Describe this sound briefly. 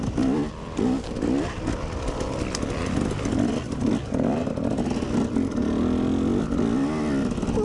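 Dirt bike engine running continuously, its pitch rising and falling as the throttle is opened and closed while riding.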